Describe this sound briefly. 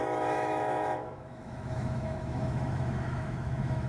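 Diesel freight locomotives of an eight-unit lashup, led by an EMD SD70ACe, drone steadily on approach while the lead unit's air horn sounds three blasts.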